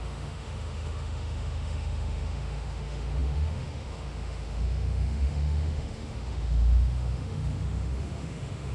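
Shallow, clear spring-fed stream flowing over a stony bed, a steady rush of water with an uneven low rumble on the microphone. The sound cuts off abruptly near the end.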